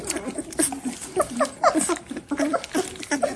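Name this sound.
puppy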